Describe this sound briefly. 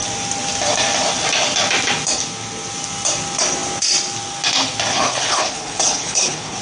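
Curry leaves, green chillies and mustard and cumin seeds sizzling in hot oil in an aluminium kadai for a tempering.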